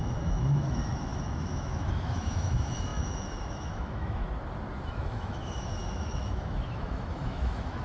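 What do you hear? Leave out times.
Jet engines of a climbing jet after takeoff, a steady low rumble with a thin high-pitched whine that comes and goes.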